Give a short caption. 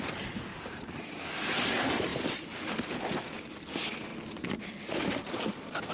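Cardboard, paper and plastic rustling and crinkling in irregular bursts as a gloved hand rummages through boxes of greeting cards.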